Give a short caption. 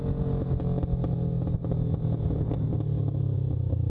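Motorcycle engine running under the rider, its pitch sweeping down and back up several times as it revs through gear changes, over steady road noise.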